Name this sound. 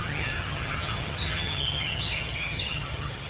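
bird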